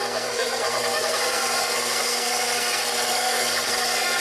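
KitchenAid stand mixer's motor running steadily on medium speed, a constant hum with fast mechanical chatter, as the paddle turns over a dime in the bottom of the bowl in a test of beater-to-bowl clearance. The dime is not moved, so the paddle still does not reach the bottom.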